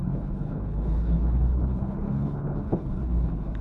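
In-cabin sound of a 2013 Renault Clio IV with a 1.5 dCi four-cylinder turbodiesel, driving: a steady low engine drone mixed with road rumble.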